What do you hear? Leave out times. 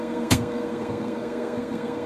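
Plastic Lego pieces clicking and tapping on a tabletop as a model is handled, a few sharp clicks spread through.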